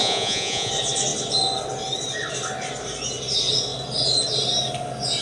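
Hummingbirds chirping: many short, high, thin chips, over a faint steady hum.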